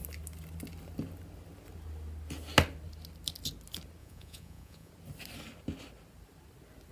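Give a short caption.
Fingers poking and squeezing a green glue slime packed with foam beads and googly eyes: scattered wet clicks, pops and crunches.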